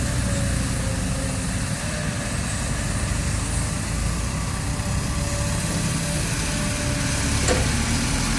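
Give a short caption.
Diesel engines of light dump trucks running steadily with a low hum, as one tips its load and pulls away.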